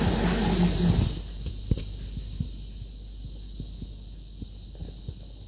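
Hornby model diesel shunter and its freight wagons rattling along loose sectional track close by, dropping away suddenly about half a second in as the train moves off to the far side of the loop. After that only faint scattered clicks from the wheels on the track remain.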